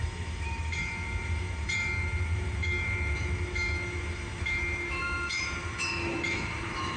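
Chimes ringing: several metal tones at different pitches struck at irregular moments, about once a second, each fading slowly, over a steady low rumble.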